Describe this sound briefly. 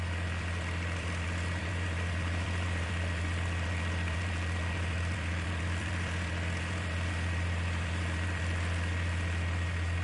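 Bell P-39 Airacobra's Allison V-1710 V12 aero engine idling on the ground with its propeller turning.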